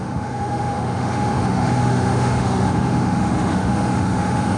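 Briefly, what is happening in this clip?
Motorboat engine running steadily under way, with wind and wake noise.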